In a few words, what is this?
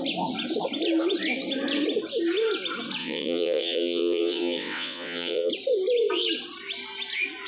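pigeon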